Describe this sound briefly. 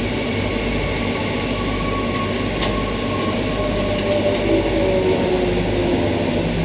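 Queensland Rail electric multiple unit (Walkers-built EMU with ASEA propulsion) heard from inside the passenger car while running: a steady rumble of wheels and traction equipment.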